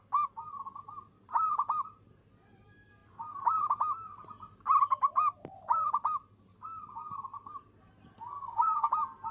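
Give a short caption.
Zebra dove (perkutut) singing.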